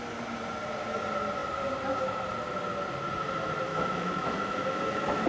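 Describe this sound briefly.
Seibu 30000 series electric train pulling out of the station: electric motor tones gliding in pitch.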